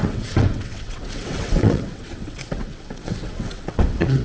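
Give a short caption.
Knocks, thumps and scuffs of people climbing out through a window frame and stepping down outside, with footsteps and a few low voices.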